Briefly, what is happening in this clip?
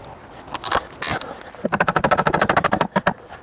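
Wooden sticks knocking and rubbing together as a stick frame is fitted.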